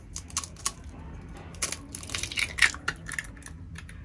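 A hen's egg being cracked open: a run of small clicks and crackles as the shell is tapped and broken apart, thickest about one and a half to two and a half seconds in.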